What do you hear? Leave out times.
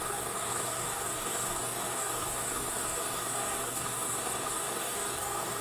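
Film projector running.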